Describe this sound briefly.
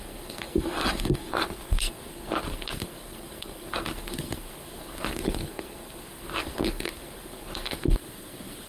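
OLFA leathercraft knife (betsutachi) with its replaceable blade pressing through leather on a cutting mat: a string of irregular crunching cuts and clicks as the leather is trimmed along a curve and handled.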